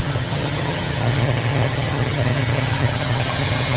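Off-road vehicle engine running steadily with a low, even drone, no revving up or down.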